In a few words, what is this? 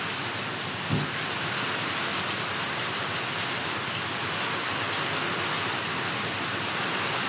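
rain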